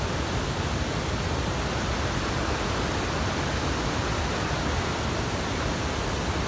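Steady rush of a waterfall and river rapids, an even wash of water noise with no breaks.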